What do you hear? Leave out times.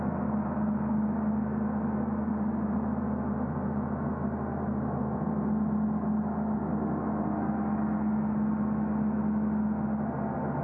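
Portable gong sounding continuously: a dense, steady wash of ringing overtones over one strong low tone, with no single strike standing out.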